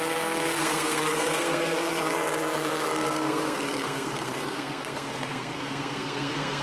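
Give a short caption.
A pack of four-cylinder pro stock race cars accelerating together on a green-flag restart.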